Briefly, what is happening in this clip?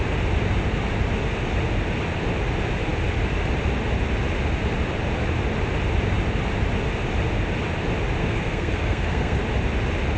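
Water pouring from a concrete fountain's square spouts and crashing into its pool.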